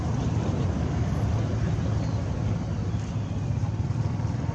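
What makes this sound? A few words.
vehicle engine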